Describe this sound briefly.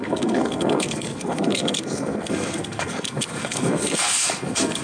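Footsteps on asphalt, a quick walking pace of many short strikes, over a steady rush of wind and handling noise on a moving phone microphone.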